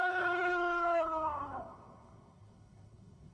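A man shouting a parade-ground drill command, "Tegak senjata!" (order arms), with the last syllable drawn out long on one pitch. It falls off and ends about one and a half seconds in, leaving quieter open-air background.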